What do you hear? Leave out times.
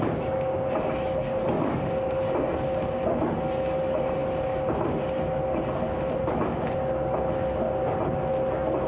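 Aizu Railway 6050 series electric train heard from inside the carriage while running at speed.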